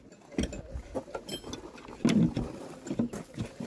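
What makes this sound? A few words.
air filter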